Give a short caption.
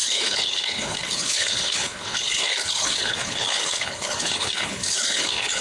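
Green mussel shells clinking and rattling against a metal pan and a metal ladle as they are stirred, a steady irregular clatter of many small knocks.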